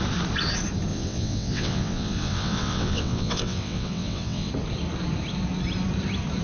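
Baitcasting reel being reeled in over a steady low hum, with one sharp click a little under three and a half seconds in.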